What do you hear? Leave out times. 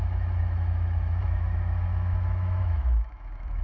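2008 Yamaha YZF-R1's inline-four engine running steadily at highway cruising speed, heard from the rider's position.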